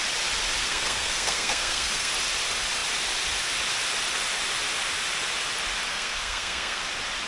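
Steady rushing of a waterfall: an even hiss of falling water.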